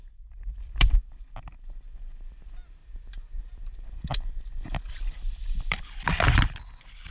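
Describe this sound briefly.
Wild geese honking as a flock flies over, with a steady low wind rumble on the microphone.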